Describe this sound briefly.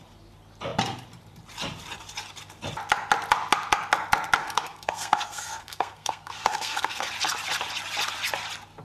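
Batter being mixed in a stainless steel bowl: scattered knocks and clinks on the bowl.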